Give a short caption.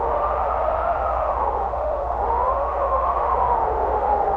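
Howling wind on a film soundtrack.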